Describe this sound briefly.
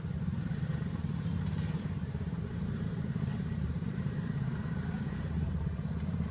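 A small engine running steadily at a low, even hum, like a motorbike idling.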